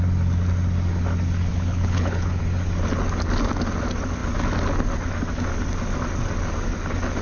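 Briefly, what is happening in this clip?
2017 Kona Honzo hardtail mountain bike rolling fast down a dirt trail: steady tyre noise over dirt and leaves with wind rushing on the chest-mounted microphone and occasional knocks over bumps.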